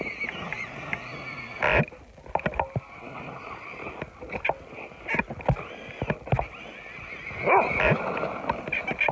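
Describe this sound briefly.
Stock Tamiya Super Clodbuster RC monster truck's electric motors whining steadily as it drives through snow, broken by frequent sharp clicks from an old stick radio controller.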